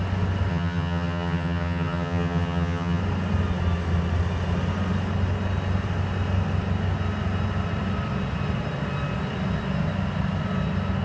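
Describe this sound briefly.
Heavy diesel engines of a Liebherr 984 shovel excavator and a Terex TR100 haul truck running steadily while the excavator digs, swings and loads.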